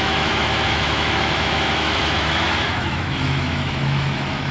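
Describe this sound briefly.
Crane truck's MaxxForce 10 diesel engine running while the crane's hydraulics work the boom.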